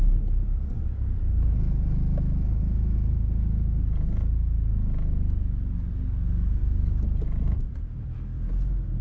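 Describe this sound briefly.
Car running, heard from inside the cabin: a steady low engine and road rumble, with a few sharp clicks and rattles now and then.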